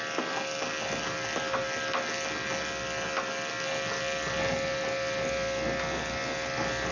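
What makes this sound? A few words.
hair clippers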